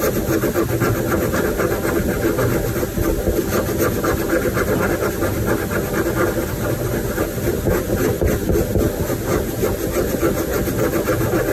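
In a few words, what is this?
drawing tool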